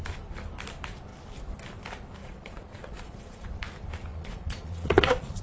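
A tarot deck being shuffled by hand, the cards slipping against each other in soft, irregular clicks and taps. A short voiced hum comes about four and a half seconds in.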